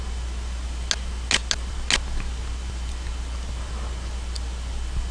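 Computer mouse button clicking: four sharp clicks within about a second, two of them in quick succession as a double-click, which opens a folder in a file dialog.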